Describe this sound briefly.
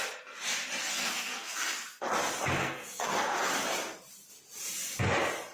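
A paintbrush rubbing paint onto a wall in repeated scratchy strokes, coming in spells with short pauses.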